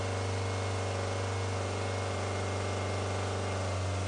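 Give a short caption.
Freshly built 1914cc Volkswagen air-cooled flat-four with dual Weber 44 IDF carburetors running on a test stand, holding a steady speed for most of the time.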